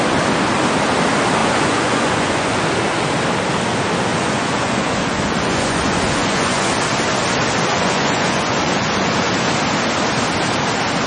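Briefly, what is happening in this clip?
Ocean surf breaking and washing ashore.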